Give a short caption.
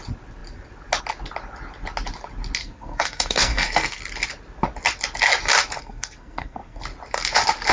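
Plastic wrapping on a DVD case being crinkled and torn off in three louder rustling spells, with scattered small clicks and taps as the case is handled.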